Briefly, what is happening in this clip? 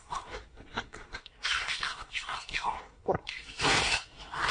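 Close-miked biting and chewing of a frozen block of coloured ice: sharp crunches come in clusters of loud bites, with quieter chewing and crackling between them.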